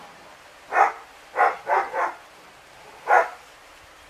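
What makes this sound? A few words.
dog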